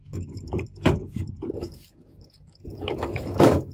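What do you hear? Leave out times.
Handling noise from a heavy old steel anvil being moved about: bursts of scraping and rattling.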